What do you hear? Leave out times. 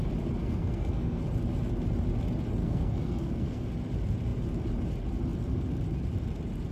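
Car engine and tyres heard from inside the cabin while driving on a wet road: a steady low engine drone with tyre hiss from the wet surface.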